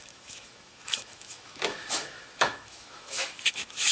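Handling and movement noises: a scattering of short knocks, rubs and clicks, thickest and loudest near the end.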